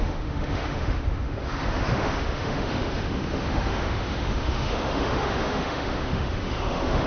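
Small waves washing onto a sandy beach, surging and drawing back every few seconds, with wind buffeting the microphone and a faint steady hum underneath.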